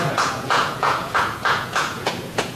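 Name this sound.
clapping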